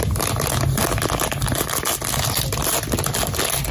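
Foil wrapper of a trading-card pack crinkling and crackling in quick, irregular bursts as it is handled.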